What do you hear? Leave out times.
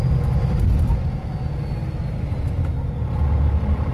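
Scania OmniLink I city bus's engine running under way, heard from inside the passenger cabin as a steady low drone with a faint high whine that rises and falls in pitch.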